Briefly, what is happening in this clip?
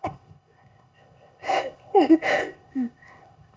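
A person laughing: a quick run of high giggles.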